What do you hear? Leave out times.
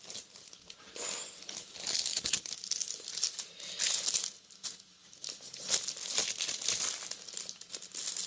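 Clear plastic packaging crinkling and rustling as a rolled diamond-painting canvas is handled in its bag: irregular rustles.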